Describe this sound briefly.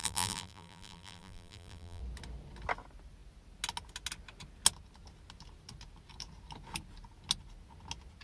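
Light clicks, taps and small metallic rattles from hands fitting parts and wiring on a Works Bell steering wheel hub, with a few sharper clacks.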